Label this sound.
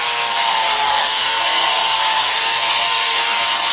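rotary tool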